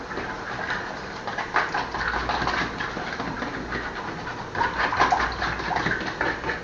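A metal utensil beating pancake batter in a plastic container by hand, giving a faint, quick run of scraping and tapping clicks against the container's sides. It grows busier about one and a half seconds in and again around the middle.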